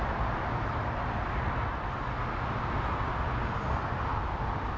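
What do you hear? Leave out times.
Jet engines of an Airbus A310 (CC-150 Polaris) taxiing.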